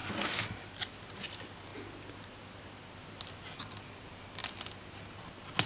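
Small paper-handling sounds of a sticker sheet and a label sticker being peeled off and pressed onto a planner page: a brief paper rustle at the start, then a few faint sharp ticks and taps, with a quick cluster of them about two thirds of the way in.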